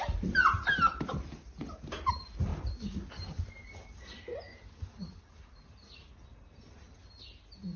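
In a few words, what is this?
puppy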